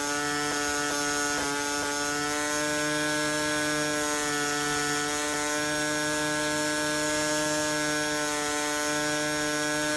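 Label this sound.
model airplane engine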